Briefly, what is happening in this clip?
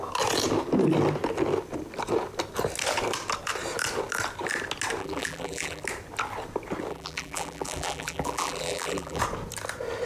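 Close-up crunching and chewing of pani puri: crisp hollow fried puris bitten whole and chewed.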